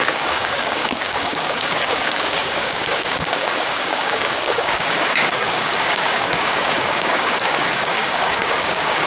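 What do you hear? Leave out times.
Sharp clicks and scrapes of a cleaver-like knife shaving carrots on a wooden board, over the steady rush of a small stream.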